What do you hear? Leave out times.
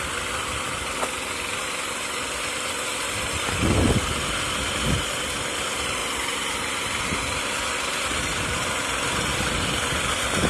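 Engine of a 7 hp power weeder running steadily as it tills a flooded paddy field.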